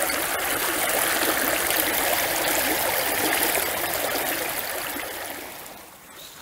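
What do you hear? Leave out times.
Shallow creek water running over rocks in a small riffle.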